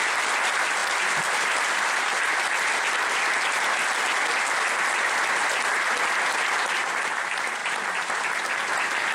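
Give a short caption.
Audience applauding.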